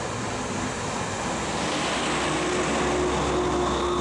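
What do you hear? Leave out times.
AEG/LEW diesel multiple unit's diesel engines running under power as the railcar approaches, getting louder.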